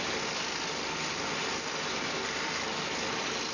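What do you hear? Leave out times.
Wood lathe spinning a wooden plate while a hand-held abrasive and a cutting tool are worked against the wood: a continuous hissing, scraping noise.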